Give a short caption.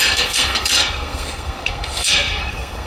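Metal clinking.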